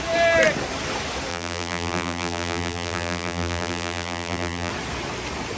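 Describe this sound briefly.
Steady wash of splashing water from water polo players swimming and wrestling for the ball.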